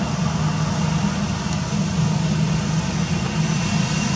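Airbus A320-214's CFM56-5B turbofan engines running steadily at low power while the airliner rolls slowly on the runway, a continuous low rumble and hiss with no spool-up.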